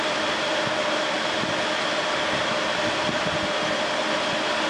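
Large wall-mounted ventilation fan running: a steady rushing noise with a constant hum.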